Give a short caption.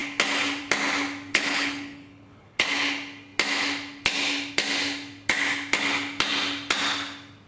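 A hammer striking a socket held as a driver against a brass freeze plug in a Chrysler 440 cast-iron engine block, driving the plug into its bore.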